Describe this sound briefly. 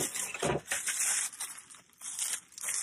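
Plastic bubble wrap crinkling and crackling in irregular bursts as a bubble-wrapped parcel is handled and set down.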